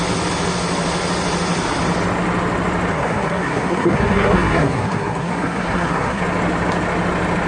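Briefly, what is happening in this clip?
Heavy recovery truck's diesel engine idling steadily.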